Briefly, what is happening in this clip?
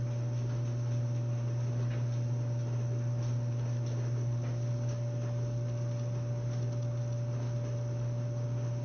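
A steady low machine hum with a fainter, higher steady tone above it, unchanging in level.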